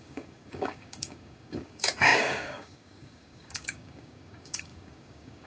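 Mouth sounds of someone tasting sparkling water: scattered small lip and tongue clicks, with one short breathy rush a little over two seconds in.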